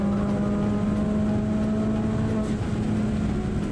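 Tuned Ford Fiesta ST's turbocharged engine running hard at high, nearly steady revs, heard from inside the cabin, with a brief break in the note about two-thirds of the way through.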